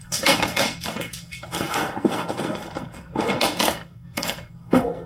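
Small plastic diamond-painting tools (drill pens, wax pots, drill tray) clicking, clattering and rustling in a few irregular bursts as they are gathered up and packed away.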